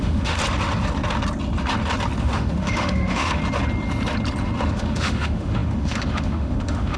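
Small close-up eating sounds, including chewing, sipping a milkshake through a straw, and rustling of paper food wrappers, made up of many short clicks and rustles. Under them runs the steady low rumble of a car cabin.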